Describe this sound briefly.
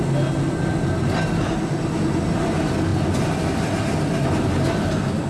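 Blackpool twin-car tram running along the track, heard from inside the front saloon: a steady rumble of motors and wheels on rail.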